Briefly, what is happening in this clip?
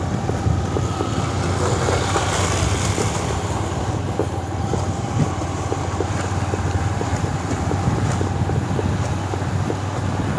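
Motorcycle engine running steadily while riding, with a constant drone and a steady whine.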